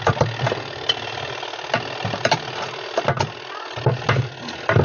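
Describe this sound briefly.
Pliers gripping and twisting the plastic cap at the centre of a washing machine's pulsator: irregular sharp clicks and scrapes of the metal jaws on plastic, over a steady low hum.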